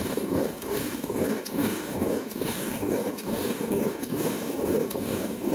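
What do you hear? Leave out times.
A cow being milked by hand into a plastic bucket: jets of milk squirt in quick, uneven strokes into a bucketful of froth, making a rhythmic swishing.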